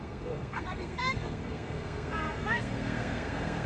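Steady low rumble of street traffic, with faint voices off the microphone and a few short high-pitched chirping calls.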